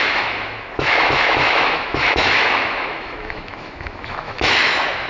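Pistol shots from other shooters on the range: about six sharp reports at uneven intervals, each trailing off in a long echo.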